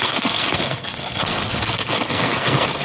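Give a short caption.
Plastic packaging wrap crinkling and rustling as it is handled, in irregular crackles.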